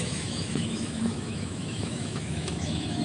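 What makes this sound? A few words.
outdoor ambience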